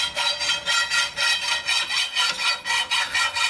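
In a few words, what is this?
metal sawing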